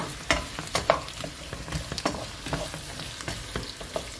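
Wooden spatula stirring sliced carrots, onion and quince in a stone-coated frying pan, with irregular scrapes and knocks against the pan over a steady sizzle of the vegetables sautéing in olive oil.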